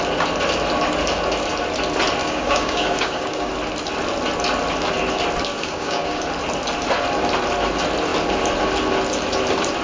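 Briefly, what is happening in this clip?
Rain falling on an open-topped steel drum.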